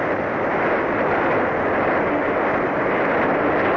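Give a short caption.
Third Avenue elevated train running on the steel El structure.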